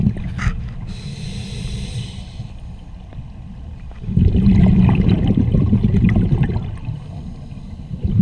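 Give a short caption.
Scuba diver breathing underwater through a demand regulator: three slow breaths, each a hissing inhale and a long low rumble of exhaled bubbles.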